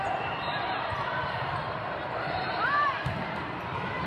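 Volleyballs being hit and bouncing in a large echoing sports hall, with a babble of players' and spectators' voices and a brief shout about three seconds in.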